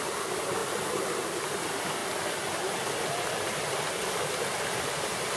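Steady rush of a waterfall pouring down a rock face into a pool.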